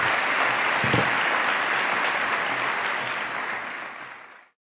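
Audience applauding, dying away and cut off abruptly near the end.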